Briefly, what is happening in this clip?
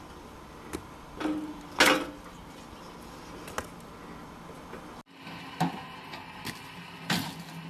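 Homemade electric log splitter splitting firewood.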